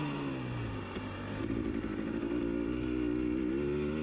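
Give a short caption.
KTM EXC enduro motorcycle engine heard on board, its pitch rising and falling again and again as the throttle opens and closes over a dirt track.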